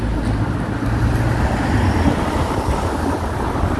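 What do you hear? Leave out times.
Steady low rumble of a motor vehicle engine running, with a noisy wash over it.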